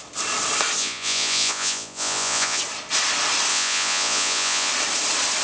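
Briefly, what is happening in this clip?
Fiber laser cutting machine cutting 1 mm galvanized steel sheet: a loud steady hiss of assist gas jetting from the cutting head's nozzle.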